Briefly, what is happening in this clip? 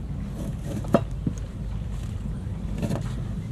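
Kitchen knife cutting through limes and knocking on a round wooden chopping board: a few sharp knocks.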